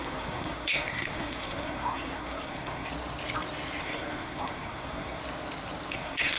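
Egg curry gravy simmering in a stainless steel pan, bubbling and plopping faintly, with a sharp click about half a second in and a couple more near the end.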